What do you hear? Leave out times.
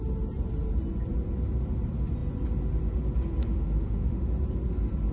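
Cabin noise of an airliner rolling along the runway after landing: a steady low rumble from the wheels and jet engines, with a faint steady engine hum above it.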